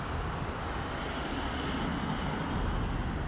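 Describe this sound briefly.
Road traffic on a busy city avenue.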